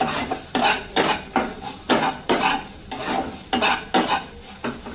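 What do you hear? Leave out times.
Onions frying in oil in a wok with a steady sizzle.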